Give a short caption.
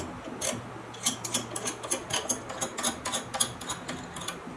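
Light metal-on-metal clicks and taps from hands fitting the threaded depth-stop rod to the cast-iron drill press head.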